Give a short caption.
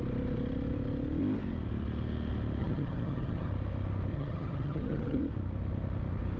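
Motocross dirt bike engines running loud and steady, revving up again and again as the bikes accelerate.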